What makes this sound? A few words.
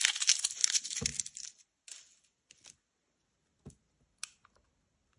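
foil wrapper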